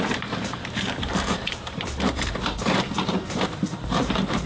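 Irregular clicks, taps and light rattles of a heavy red wiring cable and metal hardware being handled and fed through an engine bay.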